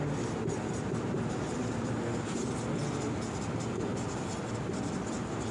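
Marker pen writing on a whiteboard: light scratchy strokes, with a few small clicks as the tip meets the board.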